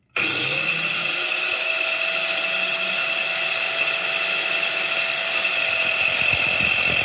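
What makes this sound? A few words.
angle grinder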